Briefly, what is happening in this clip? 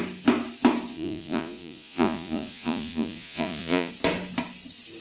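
Sliced shallots, green chillies and whole spices sizzling in hot oil in a large metal pot, stirred with a slotted metal spatula that scrapes and knocks against the pot many times.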